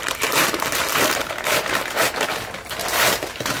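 Brown kraft-paper mailer envelope crinkling and rustling in irregular bursts as it is handled and opened by hand.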